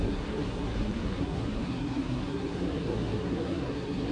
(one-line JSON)
{"title": "Ballard Locks - Ballard Locks #2", "date": "1998-11-13 12:06:00", "description": "The Hiram M. Chittenden Locks, popularly known as the Ballard Locks, raise and lower boats traveling between freshwater Lake Washington and saltwater Puget Sound, a difference of 20 to 22 feet (depending on tides). A couple hundred yards downstream is a scenic overlook, almost directly beneath the Burlington Northern trestle bridge shown on the cover. From that spot we hear a portrait of commerce in 3-dimensions: by land, by air and by sea.\nMajor elements:\n* The distant roar of the lock spillway and fish ladder\n* Alarm bells signifying the opening of a lock\n* Boats queuing up to use the lock\n* Two freight trains passing overhead (one long, one short)\n* A guided tour boat coming through the lock\n* Planes and trucks\n* Two walkers\n* Seagulls and crows", "latitude": "47.67", "longitude": "-122.40", "altitude": "34", "timezone": "America/Los_Angeles"}